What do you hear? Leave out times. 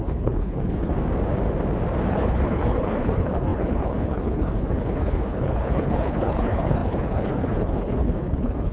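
Loud, steady wind rushing and buffeting over the microphone of a camera mounted on a hang glider in flight.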